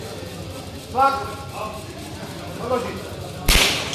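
Short, loud shouted calls during a competition bench press, then a loud sharp crack near the end.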